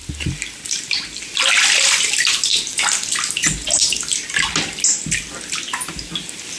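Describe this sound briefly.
Bathwater sloshing and splashing around a person's legs as they step and stand in a partly filled bathtub.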